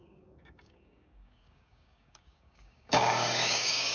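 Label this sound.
miter saw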